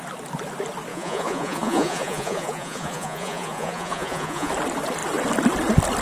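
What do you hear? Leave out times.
A river in spate flowing steadily around a wading angler: a constant wash of moving water with small irregular splashes.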